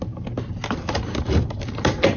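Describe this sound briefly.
Cardboard and plastic toy packaging being handled and cut open with scissors: light rustling with a handful of sharp snaps and clicks.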